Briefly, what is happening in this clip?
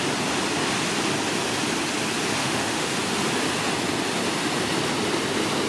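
Waterfall crashing through a narrow rock gorge.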